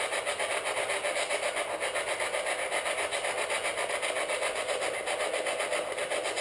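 Steady static-like hiss with a fast, even flutter running through it, and no clear words.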